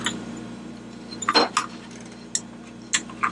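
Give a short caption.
Scattered small clicks, clinks and rattles of a Kobra UV flashlight's plastic and metal parts as they are handled and pushed together, with the head and LED switch block being fitted back into the body.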